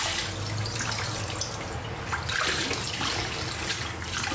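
Tap water running into a stainless-steel kitchen sink as something is washed by hand.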